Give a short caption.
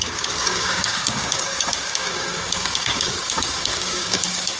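6-inch-scale Samson miniature steam engine running on slow tick over.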